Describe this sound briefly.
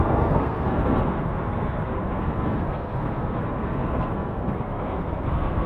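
Wind and road noise on the microphone of a camera riding along on a bicycle.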